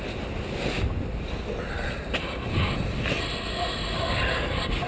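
Suzuki GSX-R1000's inline-four engine idling steadily, running to give the Scottoiler vSystem its vacuum while the chain oiler's drip rate is checked, with a few light knocks.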